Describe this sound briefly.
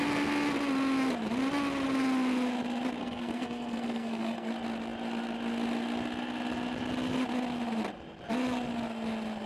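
Legends race car's Yamaha four-cylinder motorcycle engine at high revs, heard from inside the cockpit under race load. The pitch holds steady, with brief dips at gear changes and lifts.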